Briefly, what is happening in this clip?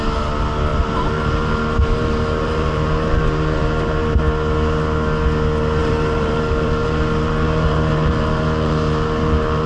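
Motorboat engine running steadily at cruising speed, with water rushing along the hull and scattered brief knocks.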